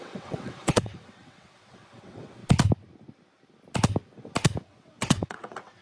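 Pneumatic brad nailer firing brads into hardwood, about six sharp shots spaced unevenly, a second or so apart.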